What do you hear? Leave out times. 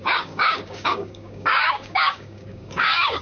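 Puppies barking in play with a bigger dog: many short, high yaps that come in irregular clusters.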